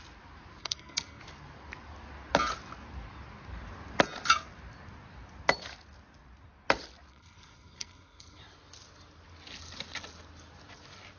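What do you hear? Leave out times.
Kitchen utensils and dishes clinking and knocking during food preparation.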